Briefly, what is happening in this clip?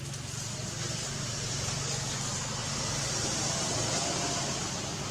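A steady low engine hum, like a motor vehicle running, with a faint background haze.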